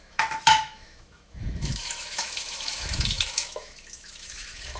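Kitchen sink tap running a thin stream of water into a metal dog bowl, filling it. Two sharp clinks of the bowl come first, then the steady hiss of the running water, which fades near the end.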